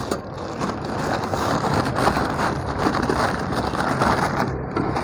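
Thin polythene sheet crinkling and rustling continuously as hands wrap it around a plant pot.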